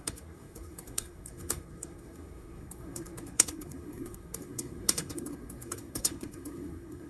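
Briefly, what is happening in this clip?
Typing on a Logitech K380 keyboard.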